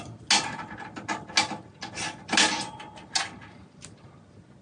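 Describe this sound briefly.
Steel fixture clamps and posts clacking and knocking against a perforated steel welding table as they are set and tightened to clamp a welding square down. A string of sharp metallic clicks.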